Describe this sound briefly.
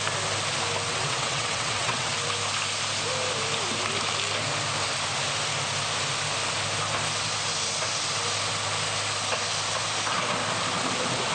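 Steady rush of flowing stream water over rocks, with the low, even hum of a John Deere excavator's diesel engine running underneath. A few faint knocks come through now and then.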